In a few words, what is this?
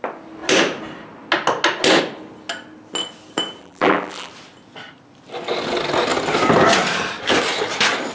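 hammer drill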